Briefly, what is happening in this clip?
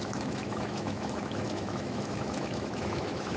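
Thick palm-oil stew simmering in a pot, a steady bubbling crackle of many small pops.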